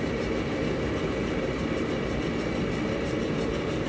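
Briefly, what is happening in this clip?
Wire whisk clinking and scraping against a stainless steel wok as cream is whisked into soup.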